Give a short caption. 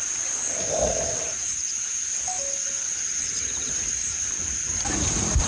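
Insects buzzing steadily in one high, even tone.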